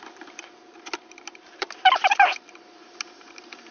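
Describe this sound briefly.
Small metal clicks and taps of a steel screwdriver tip probing and prying inside a cut-open Sargent & Greenleaf 8088 combination padlock.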